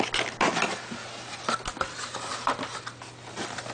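Cardboard product box opened by hand: the lid and inner flaps scrape and rustle, with sharp cardboard clicks and knocks, the loudest in the first second.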